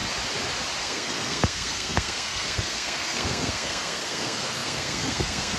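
Tall waterfall pouring into its pool, a dense steady rush of falling water. A few brief low knocks of wind hit the microphone about two seconds in.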